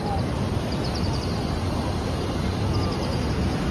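A small bird chirping in quick, high trills three times over a steady rushing background noise.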